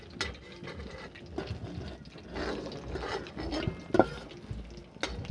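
Soya chaap rolls slid off a steel plate into hot oil in an iron kadhai: a few sharp clinks of steel plate and spatula against the pan, the loudest late on, over a faint sizzle of frying.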